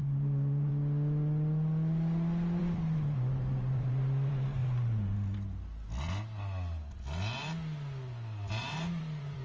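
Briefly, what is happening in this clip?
Mitsubishi Lancer CE's four-cylinder engine heard through its exhaust.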